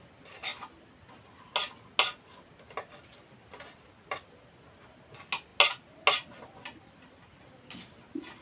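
Knife slicing potatoes on a small chopping board: irregular sharp taps each time the blade meets the board. The loudest taps come a little past the middle.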